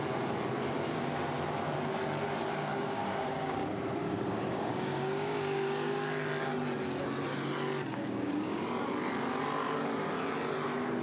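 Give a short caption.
Non-winged sprint car V8 engines racing on a dirt oval, several cars running together, their pitch rising and falling over and over as they accelerate and lift off for the turns.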